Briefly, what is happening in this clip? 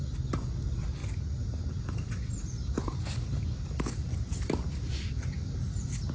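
Tennis ball being hit and bouncing on an outdoor hard court: scattered sharp pops of racket strikes and bounces.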